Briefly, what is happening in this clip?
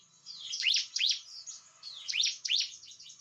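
Bar-winged prinia (ciblek) singing vigorously.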